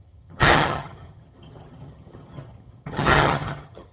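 Lecture-hall sliding blackboard panels being moved: two short, loud sliding bangs, about two and a half seconds apart.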